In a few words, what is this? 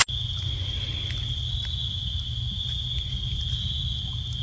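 insects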